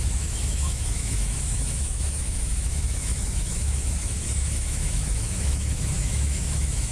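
Wind buffeting the microphone: a steady, fluttering low rumble, under a constant high-pitched hiss.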